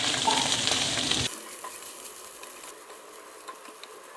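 Cooked rice being stirred and tossed with a wooden spatula in a hot pan, with a frying sizzle under the scraping of the spatula. About a second and a half in the sound abruptly turns thinner and quieter, then keeps going.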